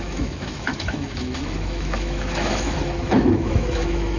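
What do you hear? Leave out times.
Rear-loader garbage truck running while furniture and plastic junk are thrown into its hopper: a series of thuds and clatters.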